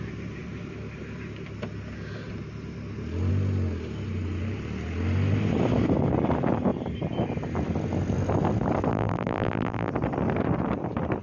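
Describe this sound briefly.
A vehicle driving along a road, its engine running with a steady low hum.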